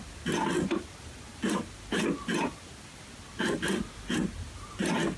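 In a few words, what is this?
cat toy motor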